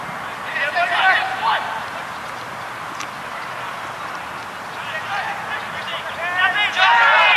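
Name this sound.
siren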